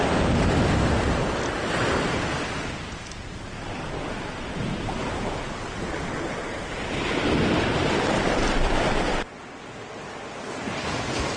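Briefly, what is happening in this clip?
Volcanic eruption heard from across water: a heavy rushing roar and rumble that swells and fades in long surges, with a few sharp cracks.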